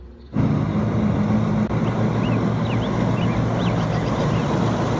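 Mack semi-truck tractor unit's diesel engine running steadily as the truck drives along the road, starting abruptly about half a second in. A few short high chirps sound above it.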